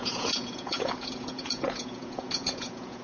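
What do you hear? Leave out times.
A man gulping down a glass of cold drink.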